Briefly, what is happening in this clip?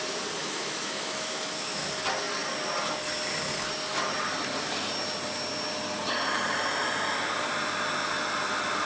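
Vacuum cleaner running steadily with a high motor whine as its floor head is pushed about over a floor and rug, with a few soft knocks along the way.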